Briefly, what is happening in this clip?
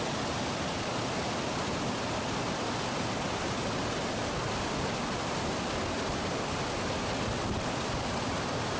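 Waterfall and rapids pouring over rocks: a loud, steady rush of white water.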